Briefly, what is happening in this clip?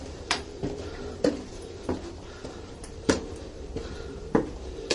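Footsteps climbing stone steps: about ten sharp taps and scuffs of shoes on rock at an uneven walking pace, over a low steady rumble.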